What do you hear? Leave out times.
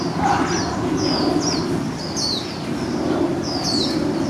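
Small songbirds calling: scattered short high chirps.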